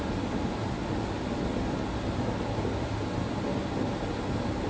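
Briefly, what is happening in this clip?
Steady room noise: an even rushing hum with a low rumble beneath it, unchanging throughout.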